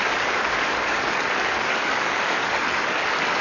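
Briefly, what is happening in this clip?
Large concert-hall audience applauding, a steady, dense ovation that keeps up without letting up.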